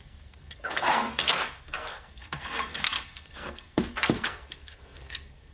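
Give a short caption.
Parts of a torn-down variable frequency drive being handled on a bench: the plastic casing and the metal heat-sink housing clink and clatter in about five short bursts.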